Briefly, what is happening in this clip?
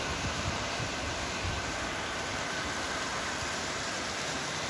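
Rain falling steadily, a dense, even hiss at a constant level.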